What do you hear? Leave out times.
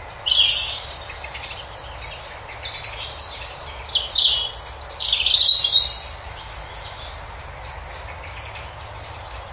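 Songbirds chirping and singing in short bursts, with a few rapid rattling trills.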